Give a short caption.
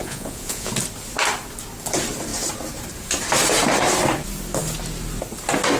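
Irregular clattering and knocking of objects being handled, in several bursts with short pauses between them.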